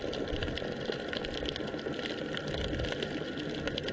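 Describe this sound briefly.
Underwater noise picked up by a camera lowered into the bay.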